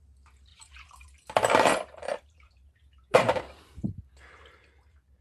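Liquid sloshing and pouring as a plastic strainer basket of steel screwdriver tips is dunked and lifted in a bucket of Evapo-Rust rust remover, in two short splashing bursts, the second as the basket drains.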